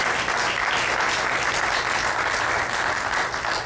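Church congregation applauding, many hands clapping together, the clapping thinning out near the end.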